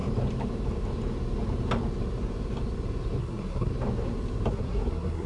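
A few light clicks and taps from a sheet of foil-backed butyl sound-deadening mat (Dynamat Extreme) being pressed and rolled onto the inside of a van's steel door skin, the sharpest about two seconds in, over a steady low hum.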